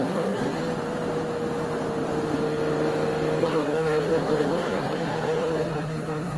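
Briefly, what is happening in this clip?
Yamaha XJ6's inline-four engine running steadily under way with a steady rush of wind.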